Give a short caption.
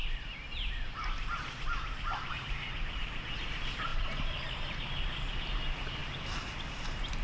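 Turkey yelping.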